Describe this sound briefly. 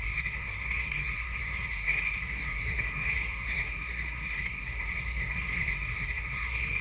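Frogs calling in a steady chorus.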